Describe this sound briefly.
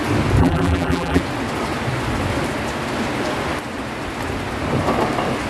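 Rain falling steadily, a loud even hiss.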